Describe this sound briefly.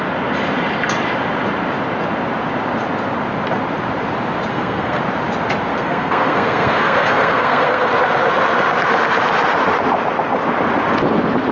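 Tatra T3 tram rolling over worn track.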